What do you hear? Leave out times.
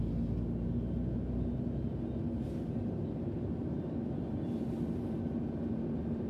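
A car driving on a snow-covered road, heard from inside the cabin.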